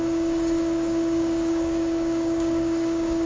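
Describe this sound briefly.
A steady pure tone held at one pitch, with a fainter tone an octave above it.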